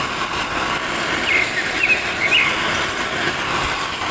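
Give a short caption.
Gas cutting torch flame hissing steadily as it heats a metal pipe for bending.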